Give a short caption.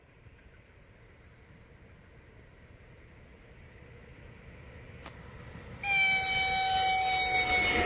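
VL11M electric locomotive with a freight train: its approach grows steadily louder.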